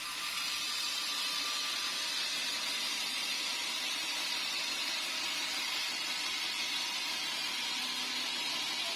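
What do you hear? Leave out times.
Sawmill band saw cutting lengthwise through a large pine log: a steady, loud hiss of the blade in the wood over the machine's running.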